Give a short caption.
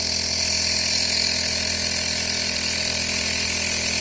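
Ozeam 1.3 HP outboard motor running steadily, pushing the kayak along under way.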